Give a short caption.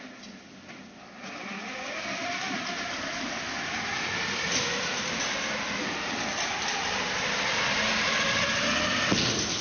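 FIRST robotics robot's electric drive motors and chain drive whining as it drives, the pitch rising as it speeds up and falling as it slows.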